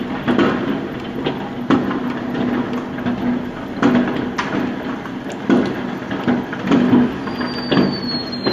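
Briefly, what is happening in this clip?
Massed New Year's Eve fireworks and firecrackers going off all around, a continuous irregular crackle of bangs and pops.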